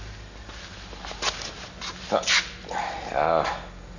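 A dog gives a short whine that bends up and down near the end, over a steady low hum, with a few brief sharp sounds before it.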